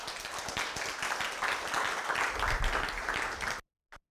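Audience applauding, a dense patter of many hands clapping, broken by a brief dropout of all sound near the end.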